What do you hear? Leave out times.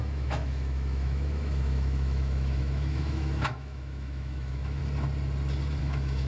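Hitachi 110 excavator's diesel engine running steadily while digging, with scattered sharp knocks.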